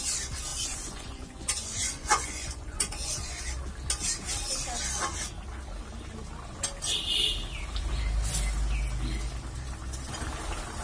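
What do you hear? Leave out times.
Metal spatula stirring and scraping around a karai (wok) of pumpkin curry, with repeated irregular scrapes and clinks against the pan. Under it the curry sizzles and simmers over an open fire.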